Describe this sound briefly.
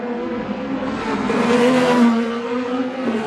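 Several IndyCar race cars with turbocharged V6 engines running past one after another, each engine note swelling and fading as the car goes by, its pitch rising and falling with the throttle and gear changes.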